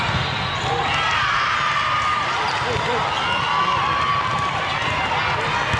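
Busy indoor volleyball hall: volleyballs being struck and bouncing across several courts, with many voices calling and talking over each other, steady and loud throughout.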